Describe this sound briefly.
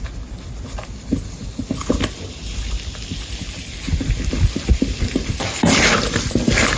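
Knife cutting raw potatoes on a wooden cutting board, a quick irregular run of crunchy knocks.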